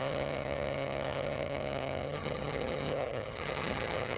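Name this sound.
race car engine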